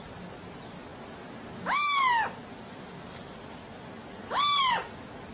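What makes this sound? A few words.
meow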